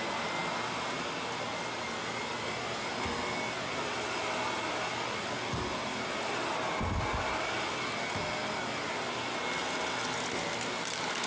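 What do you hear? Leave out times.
Vacuum cleaner running steadily over carpet.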